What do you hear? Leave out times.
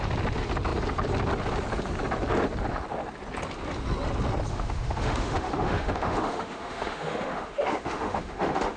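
Wind buffeting the action camera's microphone and tyres rumbling over a dirt trail during a mountain-bike descent, with scattered rattles and knocks from the bike.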